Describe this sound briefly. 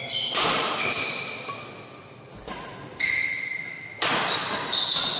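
Badminton rally.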